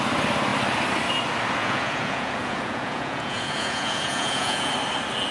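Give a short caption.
Road traffic noise: vehicle engines running and passing close by.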